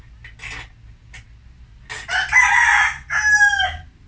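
A rooster crowing once: a harsh call of nearly two seconds starting a little past the two-second mark, dropping in pitch at its end. A few faint metal clinks from a wrench come before it.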